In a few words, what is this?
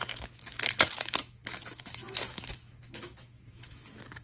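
booster pack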